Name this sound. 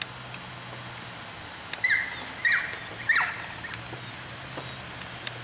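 dog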